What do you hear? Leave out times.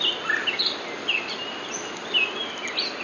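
Small birds chirping in short, scattered calls over a steady hiss of outdoor background noise.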